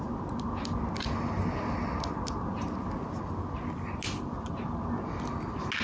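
Small plastic minifigure parts clicking as they are handled and pressed together by hand: a few sharp clicks, one near the middle and a close pair near the end, with faint ticks between.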